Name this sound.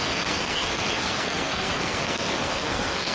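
ambient noise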